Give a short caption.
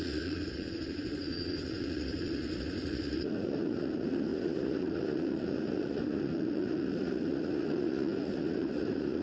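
Honda CBX 250 Twister's single-cylinder four-stroke engine running under way, mixed with wind rushing over the camera microphone. The sound shifts abruptly a few times where ride clips are spliced together.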